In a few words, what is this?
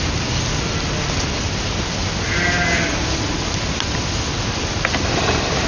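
animal call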